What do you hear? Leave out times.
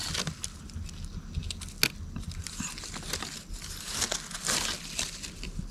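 Hands rustling dry leaf litter and soil while digging a wild mushroom out of the forest floor: faint crinkling and scraping.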